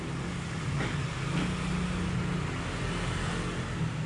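A motor vehicle's engine running close by, growing louder about half a second in and easing off near the end.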